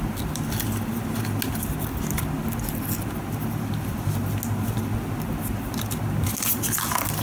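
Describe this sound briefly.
Small clear plastic tub of paper cutouts being handled.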